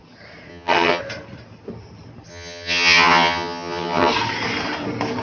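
A sharp metallic knock about a second in, then a metal ladle stirring rice and water in a large metal cooking pot for the last three seconds, scraping against the pot and sloshing the liquid.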